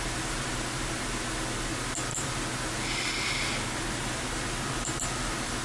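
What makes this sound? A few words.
computer mouse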